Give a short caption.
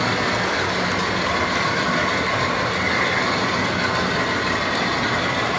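Model trains running on the layout's track: a steady mechanical running noise from the small electric motors and the wheels on the rails.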